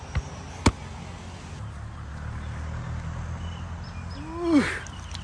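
A low steady rumble, with two sharp knocks about half a second in, the second one louder, and a short voice exclamation that rises and then falls in pitch near the end.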